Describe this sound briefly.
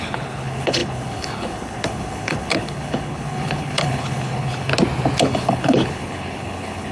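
Irregular sharp clicks and clacks of a jump pack's metal cable clamp being worked onto a car battery terminal, with a faint low hum in two stretches underneath.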